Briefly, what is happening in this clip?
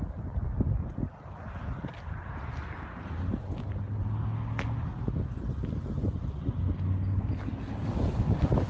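The 2000 Ford E250 van's 5.4 Triton V8 driving past, with wind buffeting the microphone.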